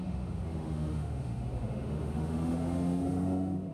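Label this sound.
car engine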